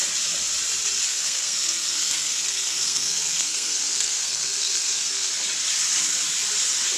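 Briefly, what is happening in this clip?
Chicken pieces frying in hot oil in a wok, a steady high sizzle.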